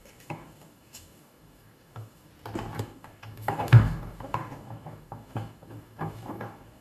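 Scattered light clicks and knocks of tools and circuit-board parts being handled on a workbench, with one louder thump about three and a half seconds in.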